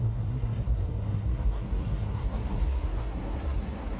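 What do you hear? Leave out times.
PKP Intercity electric train passing through at speed.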